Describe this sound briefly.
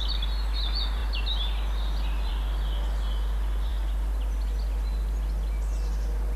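Outdoor ambience: small birds chirping over a steady low hum and hiss.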